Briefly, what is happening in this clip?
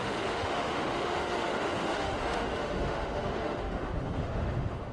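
A train passing close by on the JR Hokuriku Main Line, with a loud rush of wheel-on-rail noise and heavy low thumps.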